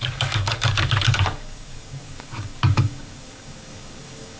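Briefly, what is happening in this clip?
Typing on a computer keyboard.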